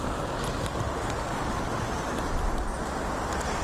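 A road vehicle passing close by: a steady rumble with tyre hiss that builds up just before and holds at full strength.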